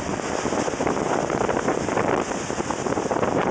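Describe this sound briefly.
Storm wind buffeting the microphone over heavy seas surging and breaking beneath an offshore platform.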